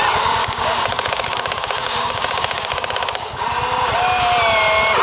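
Machinery running with a whine that shifts up and down in pitch. Early on a fast, even rattle of about a dozen knocks a second starts and lasts close to three seconds.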